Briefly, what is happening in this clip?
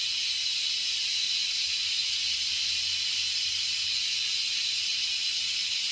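Steady, loud high-pitched hiss with a faint low hum underneath, unchanging throughout.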